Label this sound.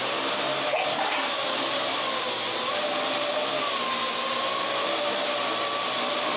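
drone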